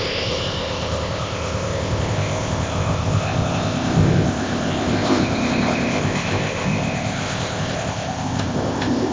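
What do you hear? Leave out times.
Steady roar of an LPG gas burner firing under a steel pot of scrap aluminium being melted down.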